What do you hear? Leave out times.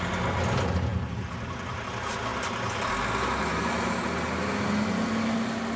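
Diesel engine of a Dempster Recycle One recycling truck on a WhiteGMC Xpeditor chassis, running while the hydraulics work its top-dumping hoppers.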